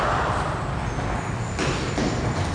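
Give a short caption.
Low room hum with a few scattered light knocks and footsteps on a hard gym floor.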